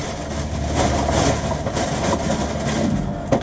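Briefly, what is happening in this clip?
Rustling and clatter of things being handled and moved about on a counter.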